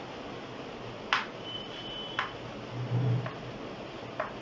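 Chalk tapping and scratching on a chalkboard as a heading is written: a few short, sharp taps about a second apart over a steady hiss, with a brief high tone near two seconds in.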